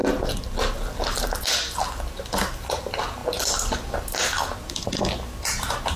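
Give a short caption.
Close-up mouth sounds of a person biting and chewing a flatbread topped with shredded meat floss and melted cheese: a steady run of crunches and wet clicks.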